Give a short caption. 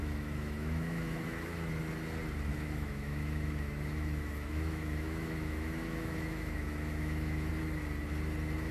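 Can-Am X3 Turbo R side-by-side's turbocharged three-cylinder engine running steadily as it drives along a dirt trail. Its note wavers slightly in pitch, with a steady high whine above it.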